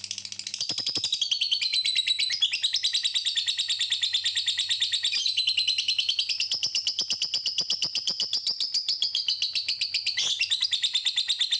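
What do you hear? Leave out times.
Lovebird singing a long unbroken ngekek: a rapid, shrill chattering trill that shifts up and down in pitch without a pause.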